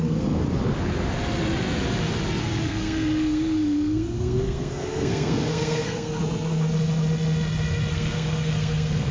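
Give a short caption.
Electric motors and propellers of a homebuilt multirotor drone whining in flight. The pitch rises and falls with throttle.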